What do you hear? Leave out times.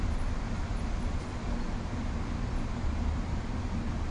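Steady road noise of a vehicle travelling along a wet highway: a deep rumble with tyre noise from the wet road surface, rising and falling slightly.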